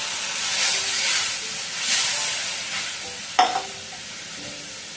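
Water poured into a wok of hot oil and spices sizzles and hisses, loudest at first and dying down over a few seconds. A sharp click comes about three and a half seconds in.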